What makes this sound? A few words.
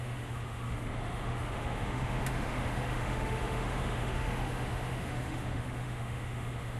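A/C compressor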